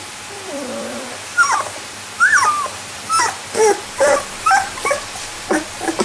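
Young puppy whimpering: a low grumble, then a run of about ten short, high whines and yips.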